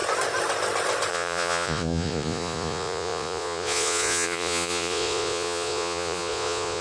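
An engine running at idle with a rapid, even ticking. A louder low rumble swells briefly about two seconds in, and a short hiss follows a couple of seconds later.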